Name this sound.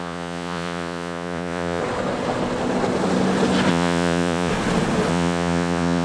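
outboard motor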